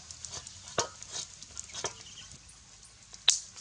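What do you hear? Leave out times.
Eggs being set into a metal pot of water.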